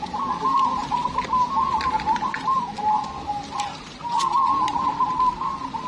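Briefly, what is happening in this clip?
Many caged zebra doves (perkutut) cooing at once, their overlapping rolling coos running on together.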